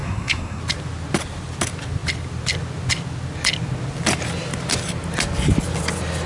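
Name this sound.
hand tool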